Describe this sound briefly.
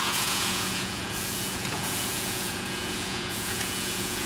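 Steel-framed glass door being swung open and shut by hand.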